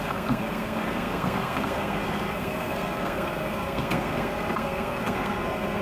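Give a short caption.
Quilting-waste recycling machine running with a steady motor hum and a few light clicks.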